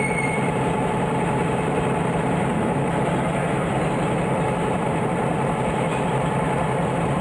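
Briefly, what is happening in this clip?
Diesel locomotive engine running steadily as the turntable slowly swings it round.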